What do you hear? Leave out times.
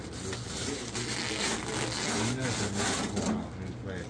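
Clear plastic wrap crinkling as it is pulled off a radio-controlled truck's body.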